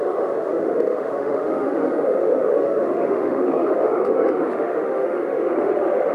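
Four-engine jet noise from the NASA Boeing 747 Shuttle Carrier Aircraft passing overhead, heard from the ground as a steady rushing rumble that swells at the start and then holds.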